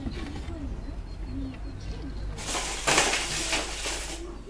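Aluminium foil trays crinkling and rattling as a hand lays them out, in a noisy burst of about a second and a half near the middle.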